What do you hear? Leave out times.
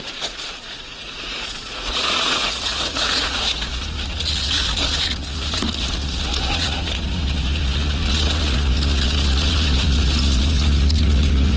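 Mountain bike rolling down a stony gravel trail: tyres crunching and rattling over loose stones, with many small clicks and knocks.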